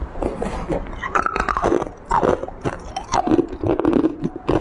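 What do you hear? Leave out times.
Chunks of purple coloured ice being bitten and chewed, giving repeated sharp crunches and cracks.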